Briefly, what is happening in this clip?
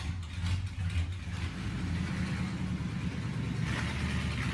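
Hot-rod roadster's flathead V8 running with a low, lumpy rumble and light throttle blips as it is driven off.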